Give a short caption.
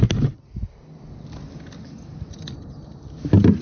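Knocks and thumps on a plastic kayak as a just-caught largemouth bass is handled aboard.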